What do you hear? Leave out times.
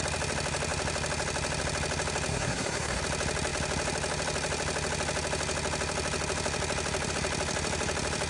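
Multi-needle embroidery machine running steadily, its needle stitching fast and evenly through quilted fabric.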